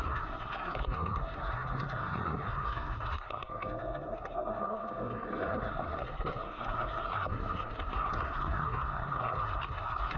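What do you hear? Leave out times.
Underwater noise: a steady muffled rush of water, with a drone whose pitch dips and rises again now and then.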